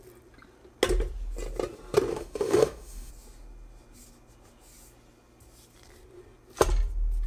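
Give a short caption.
KitchenAid Classic Plus tilt-head stand mixer running with its flat beater, creaming shortening and sugar.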